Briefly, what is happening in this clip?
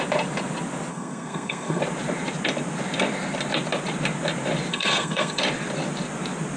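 Scattered small metal clicks and clinks, with a few sharper knocks, of hardware and hand tools being handled while plow-mount U-bolts are fitted through an ATV's skid plate.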